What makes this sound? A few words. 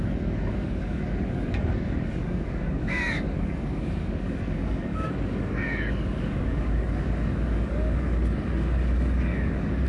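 bird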